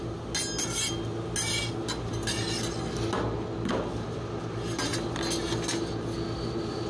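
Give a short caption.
Metal spatulas clinking, tapping and scraping on a stainless-steel ice cream cold plate while chopping pieces of chocolate, in irregular clusters of sharp taps with a few single harder strikes. Under it runs the steady hum of the rolled-ice-cream machine.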